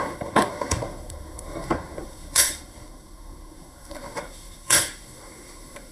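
Plastic pen barrel being cut into short tubes with a blade and handled on a wooden desk: a series of light clicks and knocks, with two sharp snaps about two and a half and four and a half seconds in.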